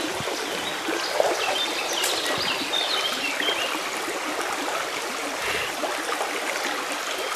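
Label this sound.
river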